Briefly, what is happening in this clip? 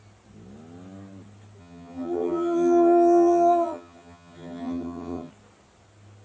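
Spotted hyenas calling: about four clear, wavering calls that rise and fall in pitch.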